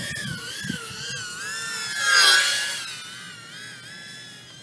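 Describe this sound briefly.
Brushless motors of a 110 mm micro FPV racing quadcopter whining as it flies, the pitch wavering up and down with the throttle.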